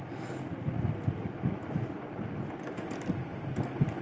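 Lightweight plastic toy dishes and cups knocking and clattering softly as they are handled in a plastic drying rack, over a low uneven rumble, with a few small clicks.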